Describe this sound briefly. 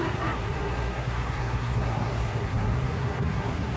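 Heavy rain pouring down steadily, with motor traffic running on the wet road underneath: motorcycles and a truck.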